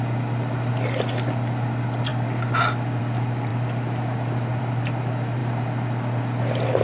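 A person eating mushroom-tofu stew from a spoon: quiet chewing and slurping mouth sounds, with a louder slurp about six and a half seconds in and a light click just after. A steady low hum runs underneath.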